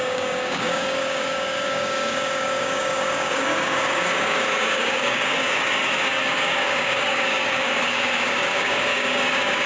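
CNC pipe-threading lathe running: a steady mechanical hum with a held whine, growing louder and hissier about three and a half to four and a half seconds in.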